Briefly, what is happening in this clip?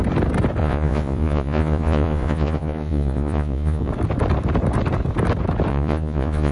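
Heavy wind buffeting the microphone of a camera on a moving vehicle.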